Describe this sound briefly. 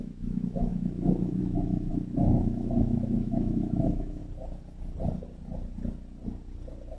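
A low, rough growling rumble that swells and fades in long waves, with short lulls between them.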